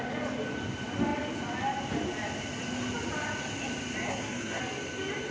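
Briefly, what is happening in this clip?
Electric locomotive IR23001 and its coaches rolling slowly along a station platform, with a steady hum and a few brief knocks. Crowd voices chatter throughout.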